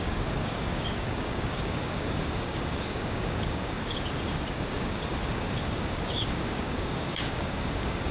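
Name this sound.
bat hit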